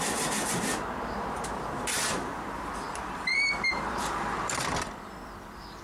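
Hand saw cutting wood: a quick run of about six short rasping strokes, then single strokes about one and a half and four and a half seconds in. A brief high squeak sounds in between, about three seconds in.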